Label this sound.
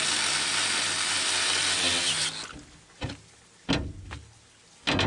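angle grinder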